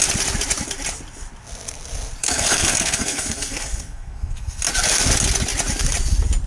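Lawn mower engine cranked three times by its pull-start cord, each pull a brief burst of turning over that dies away without the engine firing: it has no fuel, the gas tank empty and the propane supply disconnected.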